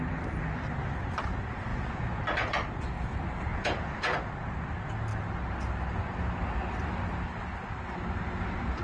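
A few sharp metal clinks and knocks from ratchet-strap hardware against a flatbed trailer as the straps are thrown and handled, over a steady low background rumble. There is a single clink, then a quick group of clinks, then two louder knocks, and another group of clinks near the end.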